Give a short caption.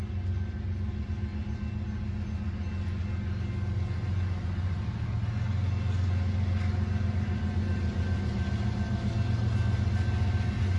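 Diesel locomotives at the head of a BNSF intermodal freight train approaching. Their engines make a low, steady rumble that grows gradually louder.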